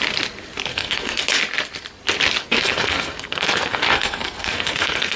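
Clear plastic protective wrap crinkling as it is handled around a handbag. It comes in irregular crackles, with one sharp crackle about one and a half seconds in and busier crinkling through the second half.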